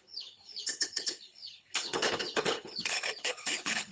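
A spoon clinks against an aluminium pressure cooker, then the cooker's lid is fitted and closed with a run of loud metallic clattering and scraping from about two seconds in. Birds chirp faintly in the background.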